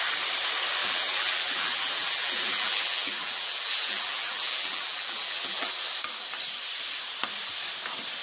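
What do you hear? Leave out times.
Rice and fried onions sizzling in hot oil in a metal kadhai while a metal spatula stirs them, scraping and clicking against the pan.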